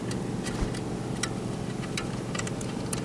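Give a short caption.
Irregular small clicks and ticks of a hobby knife tip picking at and peeling green stencil mask off the lettering on a painted steel bike frame tube, over a low steady hum.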